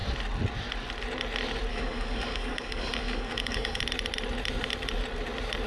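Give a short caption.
Riding noise from a pedalled bicycle: wind rumbling on the microphone and tyres rolling on rough asphalt, with many short ticks throughout.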